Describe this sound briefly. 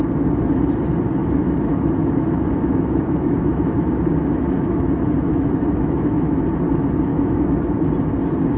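Cabin noise of a jet airliner in cruise: the steady, even rumble of engines and airflow heard inside the passenger cabin.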